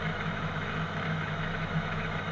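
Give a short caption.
ATR 72-600's Pratt & Whitney PW127 turboprop engines and propellers droning steadily in flight, heard inside the cockpit as a deep, even hum over a hiss of air.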